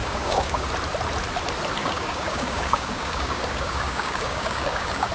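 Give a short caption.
Shallow river water rushing and rippling over a stony riffle: a steady wash with many small trickling ticks scattered through it.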